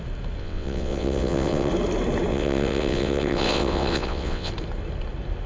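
Electric drivetrain of a 1/10-scale Axial SCX10 II RC crawler with an 80T brushed motor, whining under throttle. The whine builds about a second in, rises with some crackling, and cuts off about four seconds in as the throttle is released.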